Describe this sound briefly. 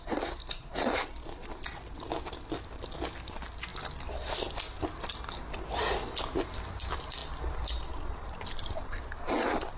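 Close-miked chewing and crunching of braised chicken offal and noodles, a steady run of short, sharp wet mouth clicks and crunches.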